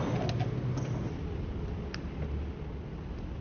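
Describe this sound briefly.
A metal lathe runs while a carbide tool turns a tough SKD61 tool-steel shaft under flowing liquid coolant, giving a steady cutting and spraying noise that swells and drops between passes.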